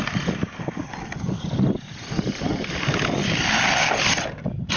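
Radio-controlled monster truck driving over a dirt course, its tyres rumbling and crunching on the ground, with wind buffeting the microphone.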